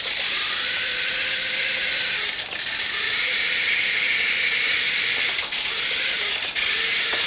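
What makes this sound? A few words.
RC tractor motor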